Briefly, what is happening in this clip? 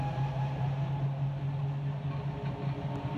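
Alstom NS-16 rubber-tyred metro train heard from inside a car while running: steady rolling noise with several motor tones, some of them drifting in pitch.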